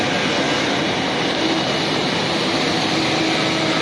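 Steady hum and hiss of machinery running, with a faint held tone in the middle.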